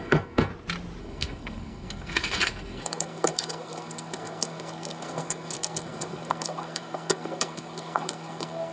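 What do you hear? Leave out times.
Metal kitchen tongs clicking against a wire air-fryer basket and a ceramic plate while chicken wings are moved across, with scattered knocks.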